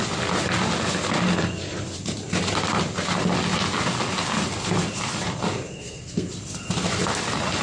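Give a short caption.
Green-dyed reformed gym chalk blocks crushed in bare hands, crunching and crumbling into dusty powder with irregular small cracks and the patter of falling bits.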